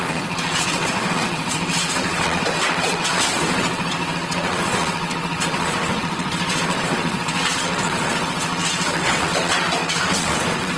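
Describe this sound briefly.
CNC wire bending machine running: feed rollers drive wire through the straightener into the rotating bending head, forming square stirrups.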